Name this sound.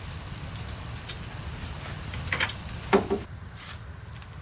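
insects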